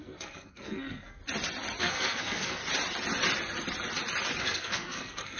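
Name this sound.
wrapping paper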